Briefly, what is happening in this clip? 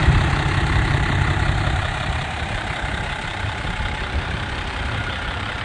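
New Holland 7840 tractor's six-cylinder diesel engine idling steadily.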